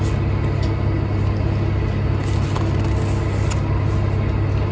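Steady low electrical hum from the running vending machines, with a few faint taps from a small cardboard box being handled.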